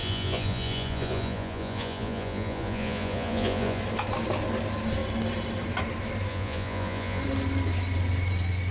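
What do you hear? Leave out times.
Eggs frying on a flat iron griddle over a gas burner, under a steady low hum, with a metal spatula clicking and scraping on the griddle a few times.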